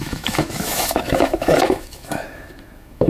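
Cardboard outer sleeve scraping as it slides off a watch box, then a sharp knock about one and a half seconds in as the box is set down on a wooden table, and a lighter knock later.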